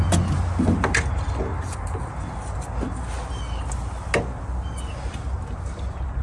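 Light metal clicks and knocks of a battery jumper-cable clamp being handled and connected at the truck's starter, a few scattered taps over a faint steady low hum.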